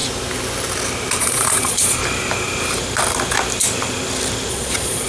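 Scissors snipping the edge of a glued cardstock card: a handful of short, sharp cuts in two groups, about one and three seconds in.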